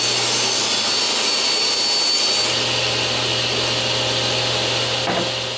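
Table saw cutting through 3/4 inch plywood with a steady motor hum; the cut finishes about two seconds in and the blade runs on free, a little quieter. A light knock near the end as the cut panel and offcut are lifted away.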